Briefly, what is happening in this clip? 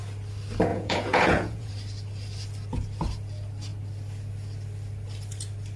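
Handling sounds of orthodontic wire, stainless steel pliers and a dental stone cast in gloved hands.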